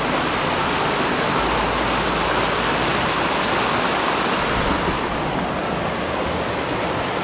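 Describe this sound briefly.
Mountain creek rushing over rocks and small cascades: a steady, full rush of water.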